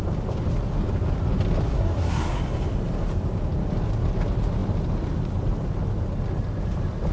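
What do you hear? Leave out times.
Steady low rumble of a Honda Stepwgn Spada minivan being driven, road and engine noise together.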